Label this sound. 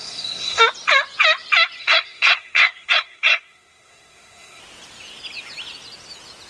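turkey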